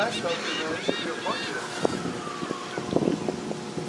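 Distant, unclear voices outdoors, with a long tone that slowly falls in pitch through the middle.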